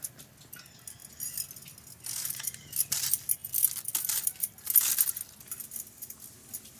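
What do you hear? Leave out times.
A whole cabbage being shredded with a large knife against a wooden board: repeated crisp slicing strokes in irregular clusters.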